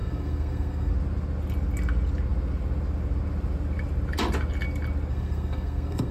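Coffee trickling in a thin stream from a stovetop moka pot into a metal tumbler, with one sharp light knock about halfway through.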